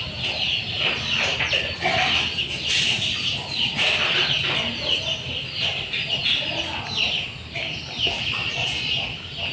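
Birds chirping: a dense, continuous run of many short, high chirps, each falling in pitch.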